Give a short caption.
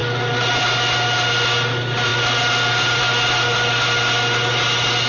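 Bandsaw running and cutting a thin strip of laminated fiberglass tape to trim its edges.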